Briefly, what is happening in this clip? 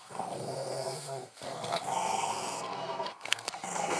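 Pug growling while eating a pumpkin and guarding it.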